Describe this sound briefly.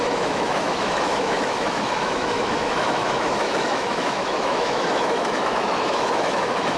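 CSX mixed freight train rolling past at close range: a loud, steady rumble and clatter of steel wheels on the rails as car after car goes by.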